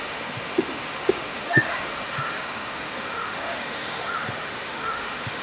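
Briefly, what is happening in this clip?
Outdoor ambience: a steady high buzz.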